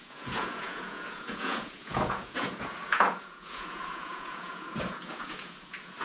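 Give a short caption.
Irregular knocks, scrapes and crunches of people moving about inside an abandoned building, with no steady rhythm.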